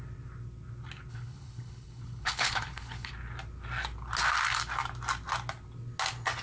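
Small metal screws clicking and rattling as a hand picks through them. The clicks are scattered at first, turn into a busier rattle about halfway through, and end with a few sharp clicks near the end.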